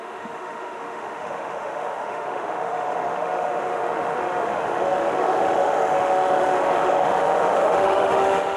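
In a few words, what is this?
diesel locomotive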